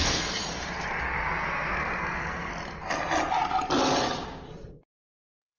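Cinematic sound-design rumble: a loud hit at the start, then a dense, rough roar with a steady low hum, which cuts off suddenly about five seconds in.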